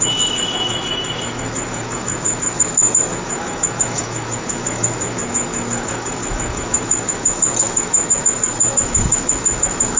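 Insect chirping: a fast, even train of short high-pitched chirps that goes on without a break.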